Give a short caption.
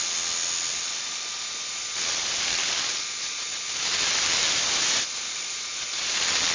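Metal lathe turning a wooden pulley blank.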